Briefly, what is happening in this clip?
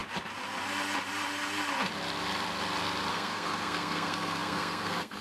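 Countertop blender running at its fastest speed on soapy water with a sponge and scouring pad inside, a loud steady whir with a low hum.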